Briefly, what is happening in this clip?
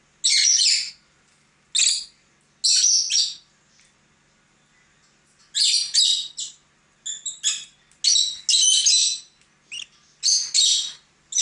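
Small pet parrot chirping in short runs of quick, high chirps, with brief pauses between the runs.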